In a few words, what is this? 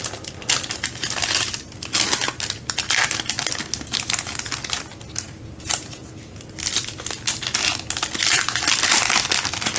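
card pack wrapper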